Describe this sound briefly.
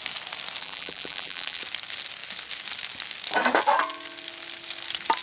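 Tilapia pieces sizzling in hot oil in a metal pan, a steady high hiss.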